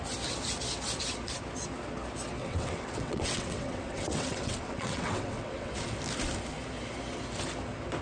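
Rustling and rubbing as artificial greenery stems are handled and worked into a wooden centerpiece box, with a few light knocks, the sharpest about four seconds in.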